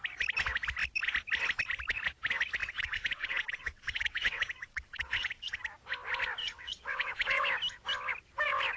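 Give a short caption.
Quail calling over and over, short harsh calls packed closely together, as in a recorded quail lure call.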